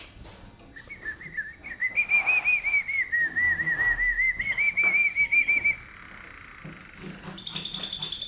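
Malinois (Waterslager) canary singing: a run of quick, rippling notes that rise and fall around one pitch for about five seconds, then, after a short pause, a higher rapid trill held steady near the end.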